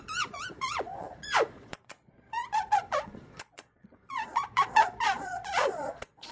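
Beagle puppy whining: short high-pitched squeaky cries in quick runs, with brief pauses between the runs. Some cries slide down in pitch.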